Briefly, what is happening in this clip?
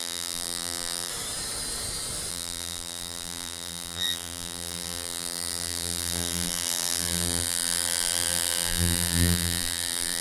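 FQ777 Mantis toy quadcopter's small motors and propellers whining in flight, the pitch wavering as it is pushed around by the wind.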